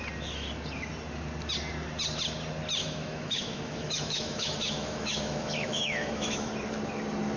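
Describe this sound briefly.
Small birds chirping in quick, repeated short calls, in two spells.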